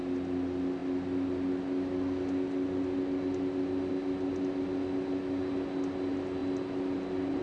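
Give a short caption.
Road noise inside a moving car's cabin: a steady tyre roar from the road surface with a steady low hum underneath.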